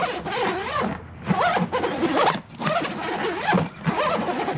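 The extra-big, thick zipper of a soft motorcycle sissy bar bag being pulled along the bag in four long rasping strokes, each about a second.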